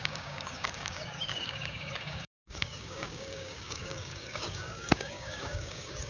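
Several small birds chirping and trilling, many short high calls overlapping. The sound drops out completely for a moment about two and a half seconds in, and there is one sharp knock near the end.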